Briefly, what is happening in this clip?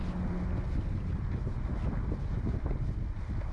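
Steady wind rumble on the microphone of a camera on a moving bicycle at about 19 km/h, over the rolling of a Cannondale Topstone gravel bike's tyres on a dirt forest trail, with scattered light ticks and rattles from the bike.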